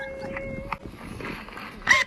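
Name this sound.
voice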